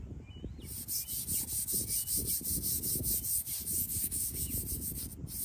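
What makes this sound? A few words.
scrub brush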